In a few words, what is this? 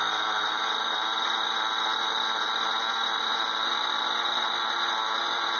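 nitro engine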